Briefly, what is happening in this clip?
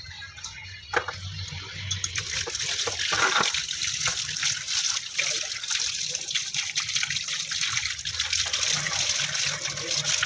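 Water splashing and trickling over a plastic tail light lens as it is scrubbed and rinsed by hand, with a few sharp knocks of the lens being handled.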